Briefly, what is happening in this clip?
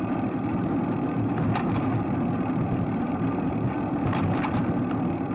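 Continuous road-traffic noise of car engines and tyres, steady and loud, with a few short knocks scattered through.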